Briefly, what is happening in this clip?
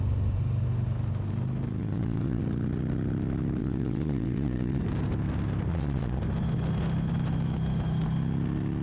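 A motorcycle engine running under way, its pitch climbing and falling several times as the throttle opens and closes through the bends, over a steady rush of wind and road noise.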